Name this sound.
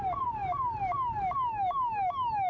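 ambulance siren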